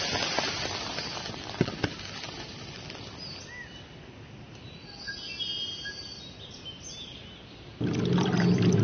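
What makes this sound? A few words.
pouring sand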